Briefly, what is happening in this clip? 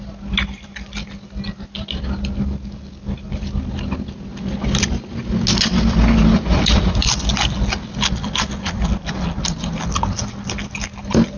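Close-up eating sounds of a man chewing and smacking his lips as he eats rice and fried chicken with his fingers, in irregular small clicks and wet smacks. A low steady hum runs underneath.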